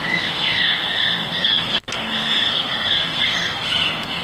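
A chorus of many small birds chirping and twittering together without a break, with the sound dropping out for an instant about two seconds in.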